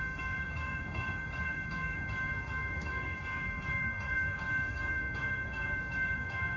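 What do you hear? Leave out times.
Railroad grade-crossing warning bell ringing continuously, several steady ringing tones over a low rumble.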